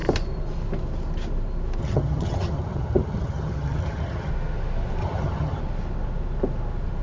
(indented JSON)
{
  "title": "on e2 bus from Brentford station, London - on e2 bus from Brentford station",
  "date": "2013-03-27 20:32:00",
  "latitude": "51.50",
  "longitude": "-0.32",
  "altitude": "24",
  "timezone": "Europe/London"
}